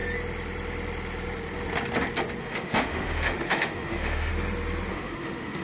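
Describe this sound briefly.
JCB backhoe loader's diesel engine running steadily as the backhoe bucket digs muck out of a drain, with many sharp clanks and knocks from the bucket and arm.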